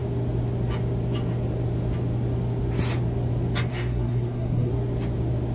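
Steel square tubing being handled on a steel welding table: a few brief scrapes and taps, the clearest about three seconds in, over a steady low hum.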